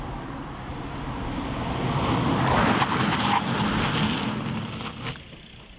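Volkswagen Golf 110TDI's 2.0-litre turbo-diesel four-cylinder driving fast past, with engine and tyre noise swelling to its loudest about two and a half seconds in, then fading as the car pulls away.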